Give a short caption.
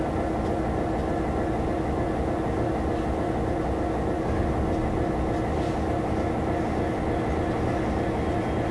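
Class 66 diesel locomotive heard from inside its cab, its EMD two-stroke V12 engine running with a steady drone and hum as the train rolls slowly along.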